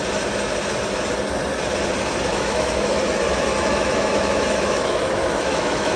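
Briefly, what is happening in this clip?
WMW-Heckert dual-spindle universal milling machine running steadily, its table feeding at the minimum feed rate of 16 mm per minute, with a faint steady whine over the running noise.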